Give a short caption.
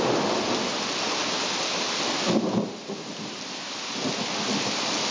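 Heavy rain pouring steadily in a thunderstorm.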